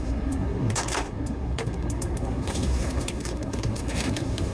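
A taped shipping package being handled for opening: scattered clicks and rustles of packaging at an uneven pace, over a steady low hum.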